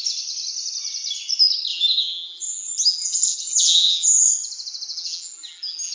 Soundscapes > Nature
Various Birds 1
A previous recording but edited using RX 11.
birds, field-recording, ambience, nature